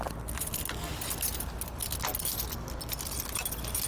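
Metallic jingling and clicking, a run of sharp clicks with louder knocks about two seconds in and again near the end.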